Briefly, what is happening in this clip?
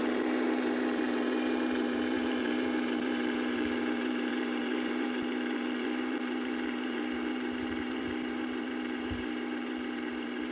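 Radio-controlled model gravel carrier under way, giving a steady engine-like hum at one fixed pitch.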